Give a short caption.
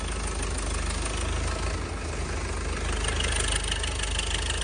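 Diesel tractor engine running steadily at idle, a low, even chugging.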